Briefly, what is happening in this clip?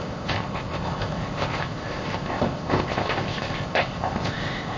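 A paperboard blind box being pulled from its case, handled and slit along its flap with a utility knife.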